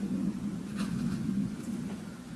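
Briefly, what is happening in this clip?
Watercolour brush stroking across watercolour paper.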